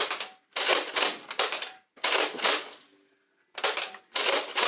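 Nerf Vortex Revonix 360 disc blaster firing its foam discs in a string of short clattering bursts, about six in all, each with a rapid run of clicks, with a pause of about half a second a little after three seconds in.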